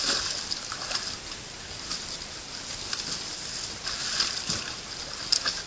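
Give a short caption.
Bull elk splashing and sloshing in a muddy wallow.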